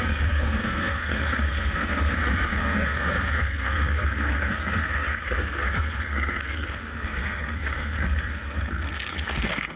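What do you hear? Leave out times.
Surf whitewater rushing and splashing over a board-mounted GoPro Hero, with a heavy buffeting rumble of water and wind on the microphone.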